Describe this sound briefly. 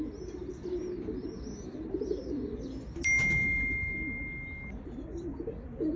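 Pigeons cooing in low, wavering calls throughout.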